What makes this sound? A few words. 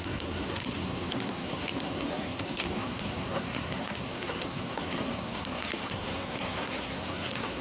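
puppy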